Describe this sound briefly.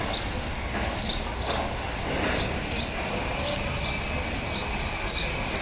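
A few irregular hoof steps from a red Brahman bull being led on a rope across a concrete yard. Small high chirps repeat in the background.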